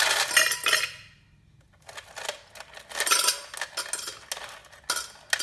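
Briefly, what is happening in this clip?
Kitchen clatter and clinking: a plastic tub's contents tipped into a tumbler.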